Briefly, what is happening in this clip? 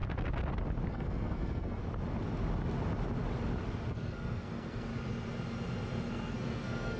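Trane XC1000 heat pump outdoor unit, a 1999 3.5-ton, running in heat mode: a steady compressor hum under the even whoosh of the condenser fan. It is working well, its refrigerant line very hot.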